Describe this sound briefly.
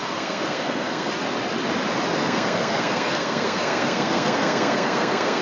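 Small sea waves breaking and washing up on a sandy beach.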